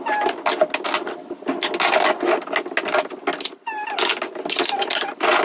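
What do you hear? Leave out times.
Cosmetic bottles, jars and compacts being picked up and set down on a vanity table as it is tidied: a long run of small clicks, taps and clinks of plastic and glass.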